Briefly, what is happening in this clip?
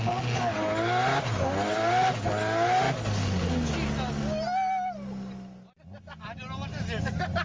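Turbocharged, bridgeport-ported 20B three-rotor rotary engine in a first-generation RX-7, heard from inside the cabin, pulling hard: its pitch climbs and drops back again and again as it runs up through the gears.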